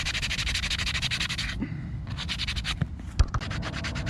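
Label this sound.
wood scraping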